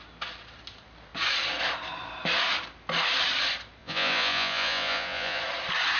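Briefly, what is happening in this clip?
Plastic drywall spatula scraping over Hydro Ban sheet membrane in repeated strokes with short pauses between them. It is smoothing the membrane down into the mortar bed and pushing out air pockets.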